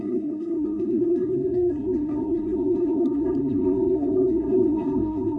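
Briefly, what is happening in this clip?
Several singing bowls ringing together in long sustained tones at a few overlapping pitches, pulsing with a slow wavering beat.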